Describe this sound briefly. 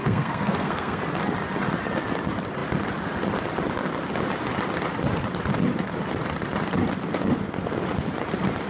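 Many fireworks and firecrackers going off at once across a city, merging into a dense, unbroken crackle and banging with no pause.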